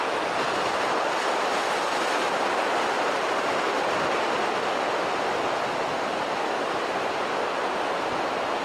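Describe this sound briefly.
Heavy surf from a rough sea breaking on a beach: a steady wash of noise that swells louder now and then as big waves break, with wind on the microphone.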